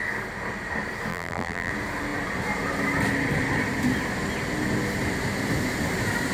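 Electric multiple unit local train running past, a steady rumble of wheels on rails that builds to its loudest about halfway through, with a few sharp clicks from the wheels.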